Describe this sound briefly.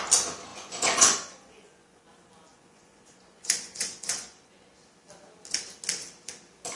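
Grooming scissors snipping through a Yorkshire Terrier's coat in short runs of quick, crisp snips.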